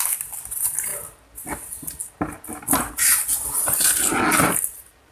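Hands sweeping and scooping broken styrofoam pieces across a tabletop and into a plastic bowl: a broken run of crisp scraping and rustling strokes, dying away near the end.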